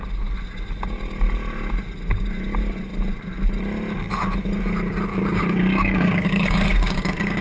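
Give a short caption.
Small single-cylinder kart engines hum steadily at a low level.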